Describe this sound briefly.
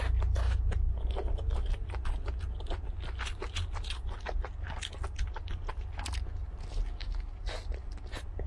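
Close-miked biting and chewing of crunchy rice-paper-wrapped rolls: many irregular crisp crackles and crunches over a low hum.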